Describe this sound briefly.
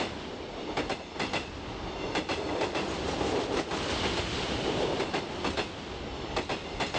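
Steady rumbling noise with many sharp clicks and knocks at irregular intervals over it.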